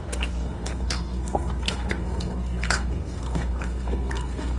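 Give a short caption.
Close-up sounds of eating rice and curry by hand: chewing and lip smacks with many irregular sharp clicks as fingers mix rice on steel plates, over a low steady hum.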